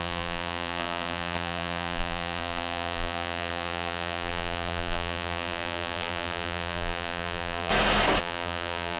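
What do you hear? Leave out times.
Farm tractor engine idling steadily, with a few short knocks and clanks over it.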